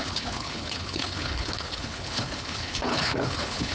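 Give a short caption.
Sleet and rain pattering steadily on plastic sheeting taped over a boat's cabin screen.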